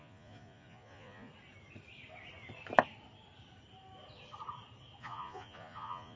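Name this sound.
bird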